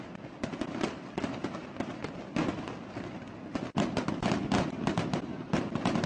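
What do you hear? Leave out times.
Fireworks display: a rapid, dense stream of bangs and crackles from shells bursting overhead.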